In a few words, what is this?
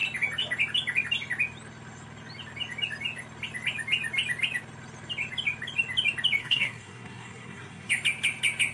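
bulbul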